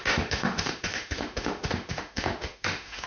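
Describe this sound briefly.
Tarot cards being shuffled and handled: a rapid, irregular run of soft card clicks and taps, with a couple of short breaks.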